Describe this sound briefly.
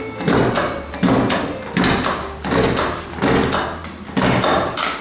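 Long-reach stapler pressed again and again through paper cards.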